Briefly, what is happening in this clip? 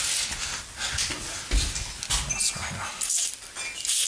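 Hand spray bottle being pumped, giving short hissing squirts.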